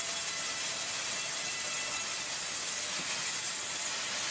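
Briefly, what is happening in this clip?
Large band saw running and ripping through a log: a loud, steady hiss of the blade in the wood, with a faint steady tone over it.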